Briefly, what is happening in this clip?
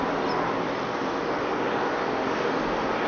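Steady outdoor hum of distant traffic, with a faint low drone running through it.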